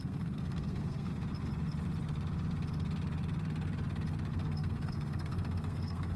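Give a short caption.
Several tracked Ulan infantry fighting vehicles driving across open ground, their diesel engines running in a steady drone.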